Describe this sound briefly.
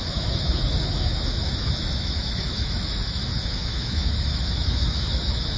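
A steady chorus of crickets and other insects singing without a break, several high-pitched trills layered together, over a low rumble.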